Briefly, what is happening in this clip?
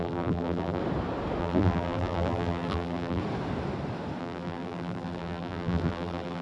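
Ocean surf washing and breaking, with wind buffeting the microphone.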